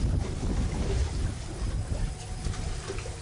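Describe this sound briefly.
Wind and water noise on an open boat deck over a low steady hum.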